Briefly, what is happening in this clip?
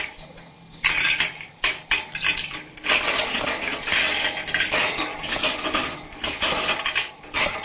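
Budgie knocking and rattling its cage toys: a rapid, uneven run of metallic clinks and jangles from a small metal bell and plastic toys against the cage wire.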